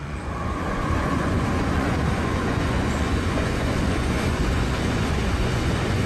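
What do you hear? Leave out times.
NS Sprinter electric train pulling out, its traction drive whining with a tone that slowly rises in pitch as it gathers speed and fades away.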